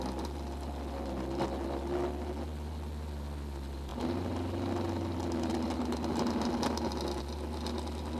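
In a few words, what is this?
motorcycle engine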